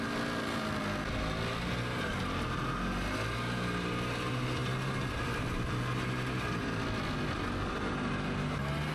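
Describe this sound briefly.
A small vehicle engine running, its pitch rising and falling as it is throttled and driven.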